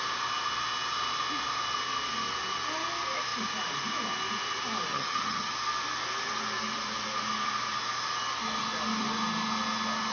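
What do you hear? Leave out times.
Handheld hair dryer running steadily.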